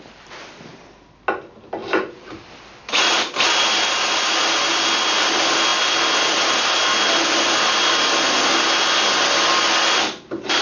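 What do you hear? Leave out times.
Cordless drill driving a diamond-grit holesaw that grinds slowly through a broken hardened-steel tap, a steady high-pitched motor whine with grinding. It starts with a few short squeezes of the trigger.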